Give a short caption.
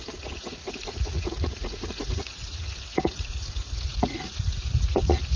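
Chef's knife chopping green onions on a wooden cutting board.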